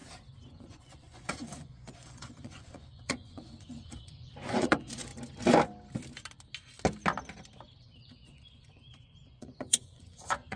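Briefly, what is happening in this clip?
Hands handling a trailer-hitch wiring harness and plastic trim in a car's cargo area.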